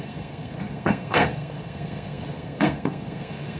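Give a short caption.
Porcelain bowls, lids and a teapot being set down and handled on lacquer trays: about a dozen light clinks and knocks at irregular intervals.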